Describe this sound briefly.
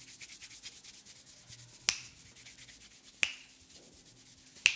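Fingers rubbing and scratching through hair on the scalp, with sharp finger snaps.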